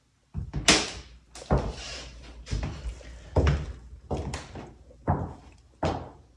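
Footsteps on a hardwood floor, a thump with a scuffing tail about once a second.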